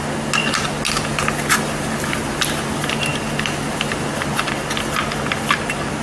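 Small irregular clicks and ticks of an aluminium heat sink being rocked back and forth in a circuit board and prodded with a thin tool to work it loose, over a faint steady hum.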